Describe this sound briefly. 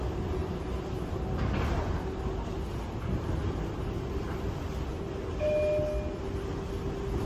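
Inside a moving R142A subway car.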